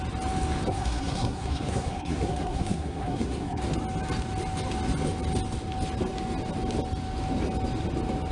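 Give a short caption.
Passenger train coaches rolling slowly past, a steady low rumble dotted with many clacks of the wheels. A steady high whine sounds throughout.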